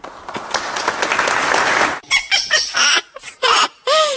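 Scattered clicks and knocks, then about four seconds in a short high-pitched call that rises and falls in pitch, like a honk.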